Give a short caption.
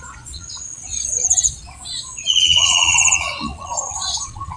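Several birds calling in the open.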